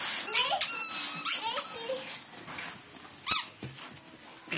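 A dog whining and yelping in a string of short, high-pitched squeals, the loudest a sharp one about three and a half seconds in. The whining is a sign of the dog's excitement.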